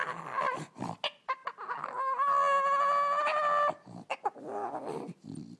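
A dog vocalizing among rustling bedding: short whimpers and snuffles, then about two seconds in one long, steady whining howl of nearly two seconds, followed by softer, lower grumbling whines.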